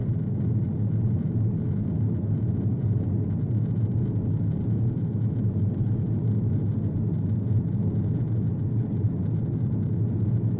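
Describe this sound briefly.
Airbus A330-200 cabin noise during the climb after takeoff: a loud, even roar of the jet engines and rushing air, with a deep steady hum underneath and no change in pitch.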